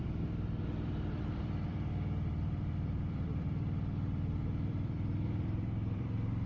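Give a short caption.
Harley-Davidson Fat Boy Lo's V-twin engine running steadily on the road, its pitch shifting a few times as the speed changes.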